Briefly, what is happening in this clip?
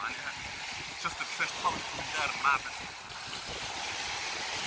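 Steady wind and surf noise.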